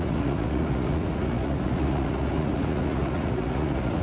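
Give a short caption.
Steady, loud rumble of a fishing trawler's engine and deck machinery.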